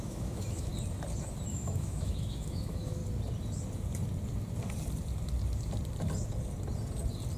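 Indian Runner ducklings peeping faintly now and then, a few short high chirps scattered through, over a steady low rumble.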